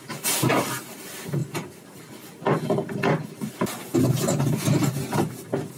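Bar clamps and plywood parts being handled on a table saw top. There are a few light knocks and clicks as the clamps are set and tightened, the sharpest about two and a half seconds in, with soft scraping in between.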